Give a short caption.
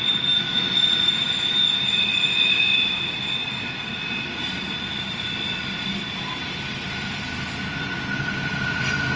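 Loaded grain covered hopper cars rolling past, their wheels squealing in steady high-pitched tones that come and go over a continuous rumble.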